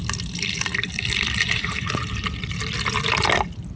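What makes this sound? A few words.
pouring water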